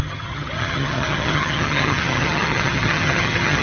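Steady rushing 'shh' of a white-noise machine masking the speeches at an event, heard from across the street, with a low rumble underneath. It cuts in just after the start and swells over the first second.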